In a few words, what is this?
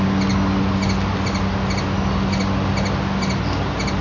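ambient hum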